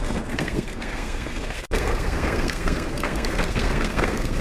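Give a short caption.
Mountain bike descending a rough bike-park trail: tyres rolling over dirt and rocks, with frequent knocks and rattles from the bike, under heavy wind rumble on the microphone.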